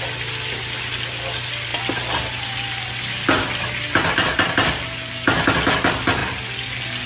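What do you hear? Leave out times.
Wooden spatula stirring sweet potato leaves in a cooking pot over a steady sizzle of cooking.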